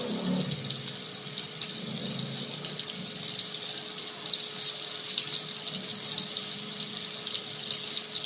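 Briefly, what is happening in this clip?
Breaded chicken leg pieces deep-frying in hot oil: a steady, dense sizzle full of fine crackles.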